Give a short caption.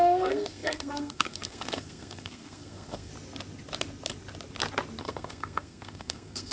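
Foil blind-bag packet crinkling and crackling as it is handled and cut open with scissors.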